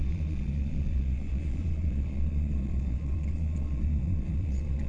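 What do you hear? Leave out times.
Pesa Elf electric multiple unit running, heard from inside: a steady low rumble of wheels on rail and running gear.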